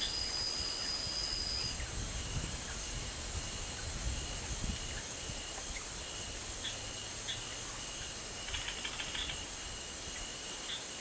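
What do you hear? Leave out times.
Night insect chorus of crickets.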